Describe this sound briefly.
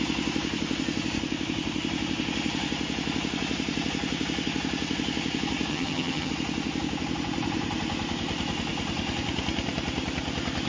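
Engine-driven vertical band sawmill running under load as a log is fed through the blade.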